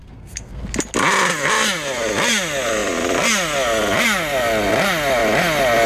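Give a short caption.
Kyosho KE21 two-stroke nitro engine in an MP9 buggy.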